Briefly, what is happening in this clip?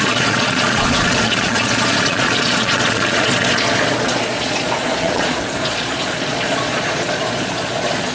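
Aquarium overflow water spraying from a drilled pipe and splashing through bio-balls in a DIY sump, a loud steady rush.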